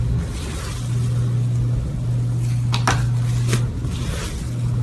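Thick green slime being squeezed and kneaded by hand, giving faint crackling and squishing, with a sharper crackle about three seconds in, over a steady low hum.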